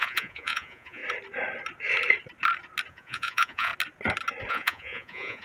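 Light, irregular metallic clicks and handling noise from an antique brass striking clock movement as its levers are handled.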